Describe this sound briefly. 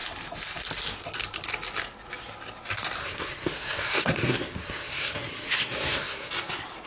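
Heavy paper rustling and rubbing as hands fold and press together the glued pages of a handmade concertina book.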